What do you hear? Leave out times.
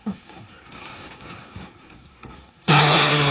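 Chainsaw running at high revs while cutting wood, its engine note shifting as the load changes.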